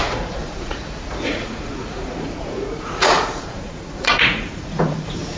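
Billiard balls on a billiards table: a faint click, then the cue tip striking the cue ball about three seconds in, and a sharp ball-on-ball click about a second later.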